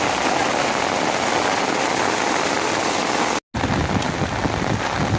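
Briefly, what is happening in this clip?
Steady heavy rain hissing, with no other clear sound.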